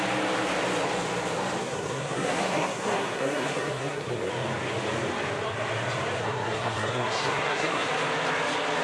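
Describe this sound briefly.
A field of USRA A-Modified dirt-track race cars racing around the oval, their V8 engines running loud and steady throughout.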